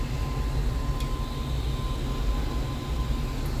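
Steady low hum with a faint high whine from a 3D printer's cooling fans running while its nozzle is hot; a light click about a second in.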